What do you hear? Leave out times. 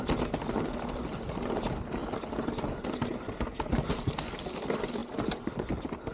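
Mountain bike rolling fast down a rough trail: knobby tyres on dirt and rock, with a constant clatter of knocks and rattles from the bike as it hits rocks and roots.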